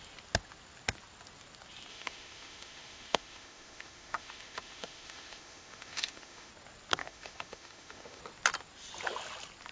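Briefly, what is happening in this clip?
Steady rain falling on a pond.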